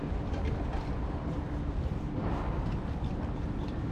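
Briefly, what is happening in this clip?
Steady low rumble of wind buffeting the microphone.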